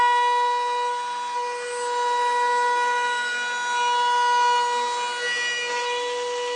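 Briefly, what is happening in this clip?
Router spinning at full speed with a steady high whine, its bit cutting the binding channel into the edge of a wooden guitar body as the body is guided around it. The pitch holds steady while the loudness swells and dips as the cut bites.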